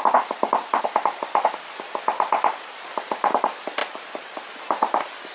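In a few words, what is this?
oil pastel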